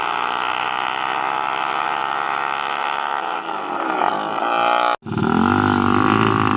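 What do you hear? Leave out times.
Small racing underbone motorcycles. First a pair accelerates hard away down the road, their engine notes dropping in pitch as they pull away.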